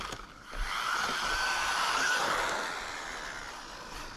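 MJX Hyper Go 1/14-scale RC rally car running on a 2S lipo, its electric motor whining over the rush of tyres on the road. The whine builds from about a second in and is loudest a little past the middle, then eases off.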